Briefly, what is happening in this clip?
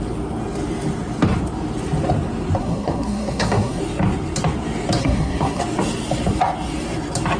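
A cooking utensil knocking and scraping against a frying pan as food is stirred.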